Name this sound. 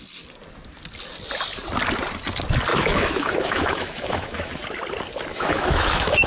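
fish splashing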